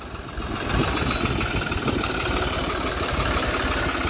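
A motor vehicle's engine running at low revs, louder from about a second in.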